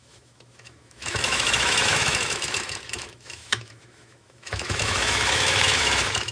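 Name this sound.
quilting machine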